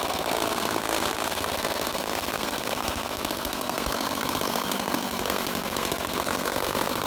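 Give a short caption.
Vintage Homelite C5 two-stroke chainsaw running unloaded, held in the air rather than cutting. Its engine speed rises and falls as the throttle is worked.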